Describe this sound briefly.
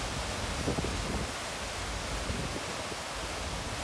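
Strong wind buffeting the microphone over the rush of sea water alongside a moving ferry. The mix changes abruptly a few times, as between shots.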